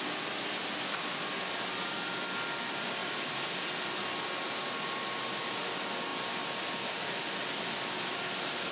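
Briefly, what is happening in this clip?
Stemas edge sanding line running.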